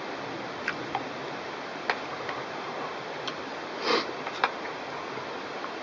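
A wooden spoon clicking against a metal plate a few times while eating, over a steady faint hiss. A short nasal sniff about four seconds in, from a man with a cold.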